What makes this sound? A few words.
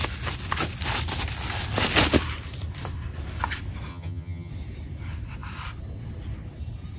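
bubble wrap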